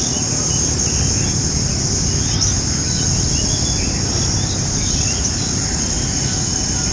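A steady, high-pitched insect chorus drones on without a break, over a low rumble, with a few faint bird chirps scattered through it.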